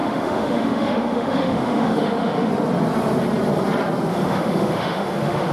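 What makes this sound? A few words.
jet airliner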